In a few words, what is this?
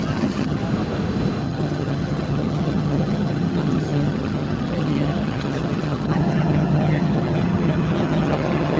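airliner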